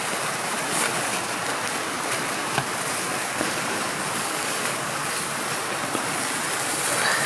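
Sparklers fizzing with a steady hiss, with a few faint crackles.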